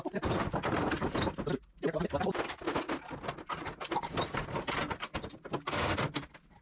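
Steel front fender of a vintage Dodge Power Wagon being handled and fitted against the truck: a dense run of clanks, knocks and scrapes of sheet metal, with a short pause about one and a half seconds in.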